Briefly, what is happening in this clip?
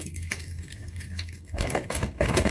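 Foil Pokémon booster packs crinkling and rustling as hands pick them up and stack them, with light clicks against the clear plastic packaging tray.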